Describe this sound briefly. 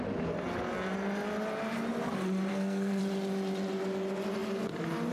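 Formula Regional single-seater race car engines running at high revs. Steady engine notes shift in pitch several times, and rising revs come over them as cars accelerate.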